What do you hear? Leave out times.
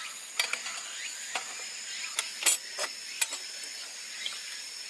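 Insects trilling steadily at two high pitches.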